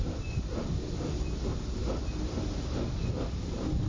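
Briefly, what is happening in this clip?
Southern Railway Schools class 4-4-0 steam locomotive No. 30926 Repton working a train, heard from a carriage window: the beats of its three-cylinder exhaust come through over the steady rumble and clatter of the carriages on the rails.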